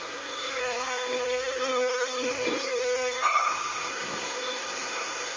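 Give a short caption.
Electric orbital sander with a vacuum dust-extraction hose running steadily, a constant whine, as it sands the joints of a fiber board ceiling to level them.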